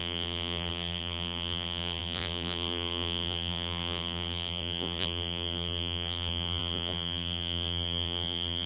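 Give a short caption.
Dense, steady insect chorus of several shrill high-pitched layers sounding at once.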